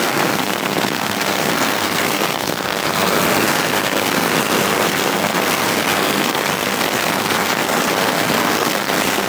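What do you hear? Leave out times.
Ultrasonic cleaning tank running with a detergent bath: a steady, loud hiss from the ultrasound cavitating the solution, unchanging throughout.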